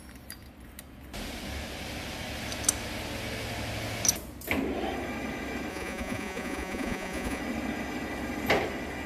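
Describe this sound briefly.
Metal lathe running while machining a steel hydraulic cylinder barrel, a steady low hum with scattered sharp metallic clinks.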